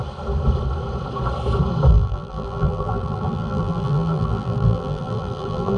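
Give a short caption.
Water rushing along the hull of a Pogo 8.50 racing sailboat under way, with wind buffeting the microphone.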